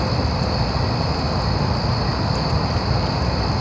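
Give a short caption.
Outdoor ambience fading in: a steady low rumble with a thin, steady high-pitched tone above it and a few faint ticks.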